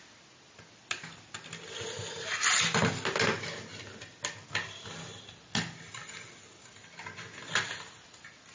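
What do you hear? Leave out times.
Metal tweezers and a pointed tool clicking and scraping against the pins of a desoldered through-hole IC and the circuit board, irregular small taps and scrapes as the freed pins are checked and the chip is pried at its edge.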